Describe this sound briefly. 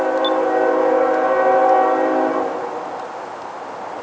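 Union Pacific diesel locomotive's air horn sounding a chord in a series of blasts as the train approaches from a distance.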